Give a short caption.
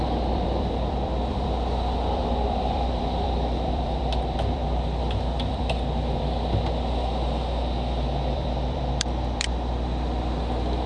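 Steady hum and hiss of a computer's fan and room noise.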